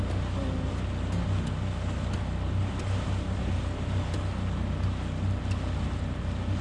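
A small boat's outboard motor running steadily under way, with wind and water noise.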